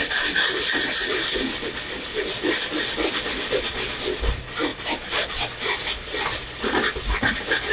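Flat paintbrush, about two inches wide, scrubbing oil paint across a canvas in repeated short, scratchy strokes.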